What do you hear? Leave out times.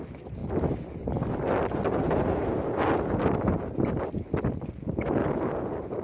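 Hoofbeats of a ridden horse moving along a dirt trail, heard from the saddle, with strong wind buffeting the microphone.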